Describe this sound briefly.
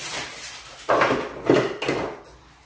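Handling noise.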